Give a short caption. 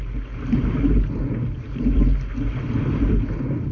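Water rushing along the hull of a single rowing scull, with wind buffeting the camera microphone.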